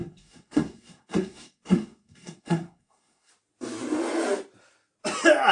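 A man coughing over and over, about two coughs a second, then a longer rasping hack about three and a half seconds in and a few more coughs near the end.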